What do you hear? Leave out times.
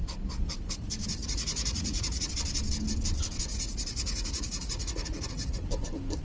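Green marker scribbling quickly back and forth on paper, colouring in, in long stretches of rapid strokes broken by short pauses.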